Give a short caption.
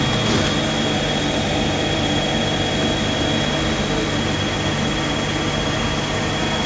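Star SV-12 CNC Swiss-type lathe running: a steady machine hum with a constant high-pitched whine, its lower tones shifting a few times through the cycle.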